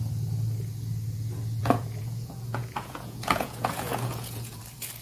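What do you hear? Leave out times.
Handling noise from unboxing a portable tyre inflator: scattered clicks and rustles of plastic packaging, the box tray and the inflator's cable being moved, ending with the crinkle of a small plastic bag of valve adapters. A steady low hum runs underneath.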